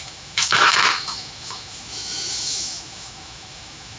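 Small scissors snipping through a ribbon and being put down on the cutting mat: a short double clatter about a second in, followed by a faint rustle of ribbon being handled.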